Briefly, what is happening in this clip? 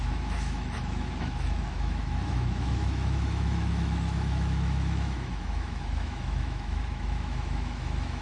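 Engine of a self-loading concrete mixer running steadily, with a thin steady whine above it.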